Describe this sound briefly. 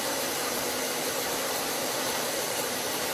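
Cincinnati Contour Master vertical milling machine running with its spindle turning: a steady, even whir from its 1 HP motor and step-pulley belt head, with a faint hum, running smooth.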